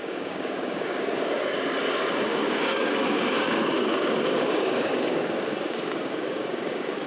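A passing vehicle: its noise swells to a peak about two and a half seconds in and then fades away.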